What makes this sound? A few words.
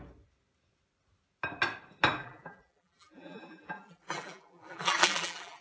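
dishes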